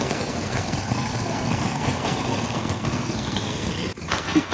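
Ground fountain firework (anar) spraying sparks with a steady, loud hiss. It cuts off abruptly about four seconds in, followed by a few short, sharp sounds near the end.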